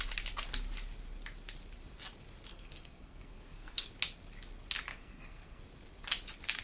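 Plastic chocolate-bar wrapper crinkling and crackling in the hands, in scattered short snaps at irregular times.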